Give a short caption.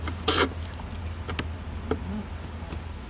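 Socket ratchet working a 7 mm bolt loose.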